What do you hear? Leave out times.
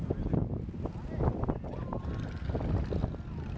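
Wind buffeting the camera microphone outdoors, a loud rough rumble heaviest in the low end, starting after a brief gap.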